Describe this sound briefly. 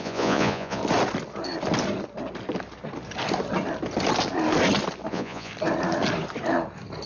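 A horse bucking under its rider: irregular heavy hoof thuds and stamping, with the horse squealing and snorting and a man's shouts mixed in.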